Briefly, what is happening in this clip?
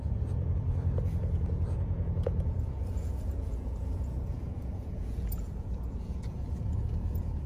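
Ford Ranger Raptor driving off-road over soft sand, heard from inside the cabin.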